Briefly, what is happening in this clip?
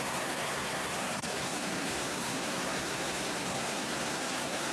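Small waterfall, a stream of white water tumbling over rocks, giving a steady, even rush that shifts slightly in tone a few times.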